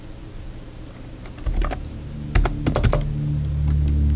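Computer keyboard keys clicking as a short entry is typed, a handful of keystrokes starting about one and a half seconds in. A low steady hum runs under them from about two seconds in.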